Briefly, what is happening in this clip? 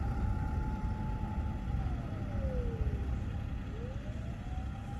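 A car driving slowly over a concrete surface.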